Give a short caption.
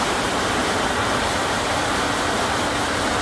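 Claas Lexion 760 TerraTrac combine harvester cutting standing maize with a 10-row corn header: a loud, steady din of engine and threshing machinery with a faint low hum.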